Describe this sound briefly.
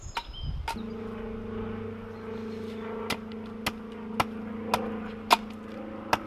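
Carpenter's axe hewing a split ash billet on a chopping stump.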